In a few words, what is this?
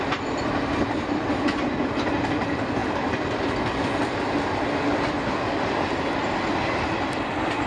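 train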